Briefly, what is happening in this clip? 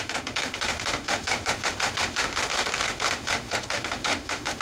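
Wire whisk clicking and rattling against the sides of a plastic mixing bowl as thick, cooked hot-process soap paste is whisked.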